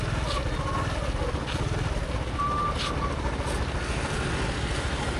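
Motorbike engine running steadily while riding. Two short high beeps come through, about half a second in and near the middle.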